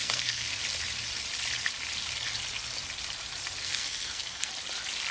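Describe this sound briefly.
Banga Mary fish frying in hot oil in a pot over an open fire: a steady sizzle with small scattered crackles.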